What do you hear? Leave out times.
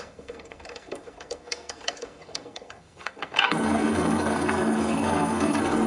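Metal lathe running with a steady whine as it turns and drills a steel part with a twist drill held in the tailstock chuck. The sound changes abruptly several times: a quieter scratchy stretch.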